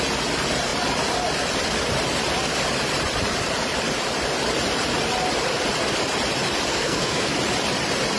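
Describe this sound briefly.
Torrential wind-driven rain in a strong storm, falling on and around a corrugated metal roof: a steady, dense hiss of downpour with no let-up.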